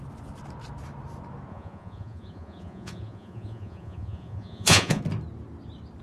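A folding knife set down on a glass-topped table: one sharp clack about four and a half seconds in, over a faint steady low hum.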